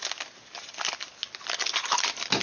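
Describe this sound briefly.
Thin clear plastic blind bag crinkling and being torn open by hand.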